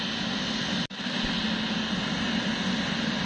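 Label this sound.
jet engine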